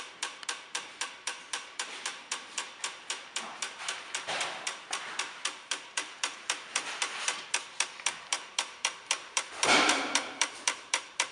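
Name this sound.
testing machine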